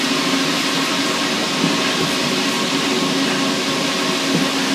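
Steady running noise inside a rubber-tyred Paris Metro Line 1 train travelling through a tunnel: an even rumble and hum with no distinct events.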